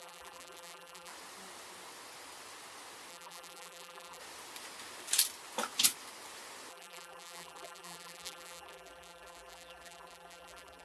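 A steady hiss of outdoor background noise, broken about halfway through by three sharp knocks in quick succession.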